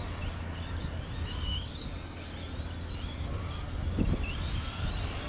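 Several radio-controlled Euro Truck racers running, their electric motors and gears whining and sliding up and down in pitch as they accelerate and brake, over a steady low rumble.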